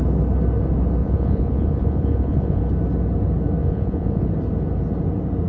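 Steady low rumble of airflow and engine noise inside the cabin of an Airbus A320 in flight, heard from a window seat over the wing as the airliner starts its descent. A few faint steady whine tones sit above the rumble, which eases slightly near the end.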